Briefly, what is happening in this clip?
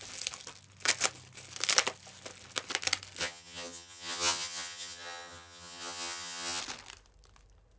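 Taped plastic parcel wrapping being torn open and crumpled by hand.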